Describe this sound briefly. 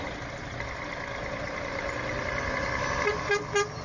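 Scania car-transporter truck's diesel engine running, its rumble growing louder as it comes close.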